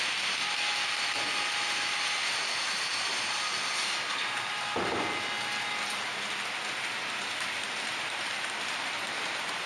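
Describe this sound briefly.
HO-scale model freight train of tank wagons rolling past on the next track.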